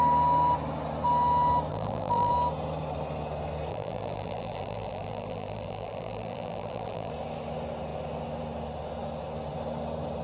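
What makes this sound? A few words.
skid steer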